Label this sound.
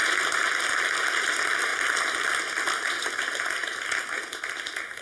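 applause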